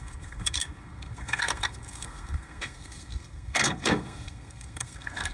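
Scattered light metallic clinks and rattles, the loudest pair about three and a half seconds in, as a throttle-cable hold-down bracket and its 10 mm bolts are taken off the intake manifold and lifted away.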